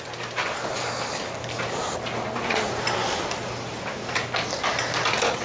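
Sheets of paper being folded in half: faint rustling with a few light ticks and taps, most of them near the end.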